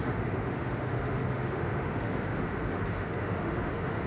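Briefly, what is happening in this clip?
Road and engine noise heard inside a moving car: a steady rush of tyres and engine.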